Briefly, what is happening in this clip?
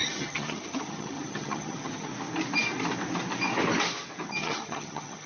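Foster steam traction engine rolling slowly down off a low-loader trailer's metal ramp: a steady hissing, mechanical running sound broken by irregular knocks and clanks.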